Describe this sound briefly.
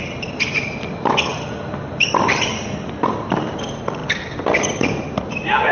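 Tennis ball struck back and forth in a hard-court rally.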